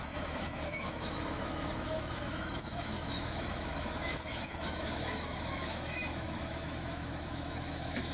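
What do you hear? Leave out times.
Diesel engine of a Hino 500 dump truck running steadily.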